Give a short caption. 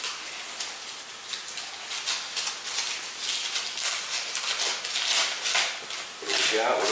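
A folded paper slip crinkling and rustling in short, irregular crackles as a child's hands unfold it.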